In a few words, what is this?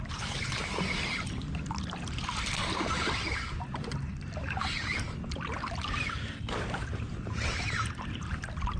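water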